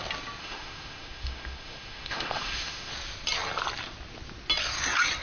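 Fish curry boiling and sizzling in a metal karahi as fried fish are tipped into the gravy and stirred in with a metal spatula, with a few scraping strokes, the loudest near the end.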